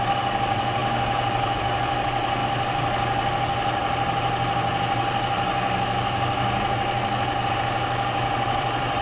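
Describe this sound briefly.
Bridgeport EZ Trak DX II CNC vertical mill's spindle head running steadily at a turned-down speed: a steady whine over a low hum. The head runs quiet and sounds good.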